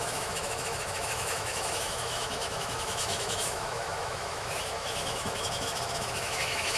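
Fine-grit wet sandpaper rubbed back and forth by hand over a cured gelcoat repair on a fiberglass bathtub, a steady rasping hiss as the patch edge is smoothed.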